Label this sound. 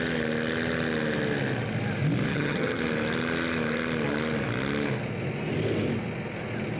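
car engine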